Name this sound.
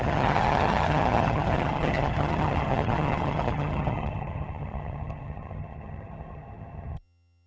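freight train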